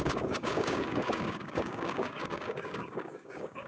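Wind buffeting the microphone, with a patter of quick footfalls and scuffs of cleats on artificial turf. It is busiest for the first two seconds or so, then thins out.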